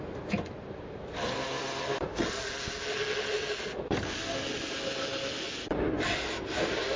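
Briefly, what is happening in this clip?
Hands working on the car to get at the engine computer: a few sharp clicks and a knock.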